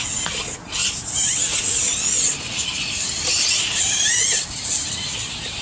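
Small electric motors and gearboxes of 1/24-scale RC rock crawlers whining in spurts as the throttle is worked, the pitch wavering up and down. A single sharp knock near the end.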